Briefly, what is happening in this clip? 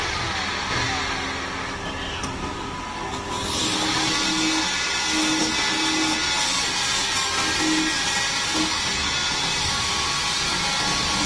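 Wood lathe running with a long dowel spinning, its motor giving a steady whine under a loud hissing scrape of a tool working the spinning wood.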